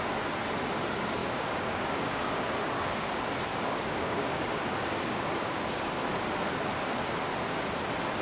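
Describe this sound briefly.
Waterfall running, a steady, even rush of falling water, with a few faint bird whistles now and then.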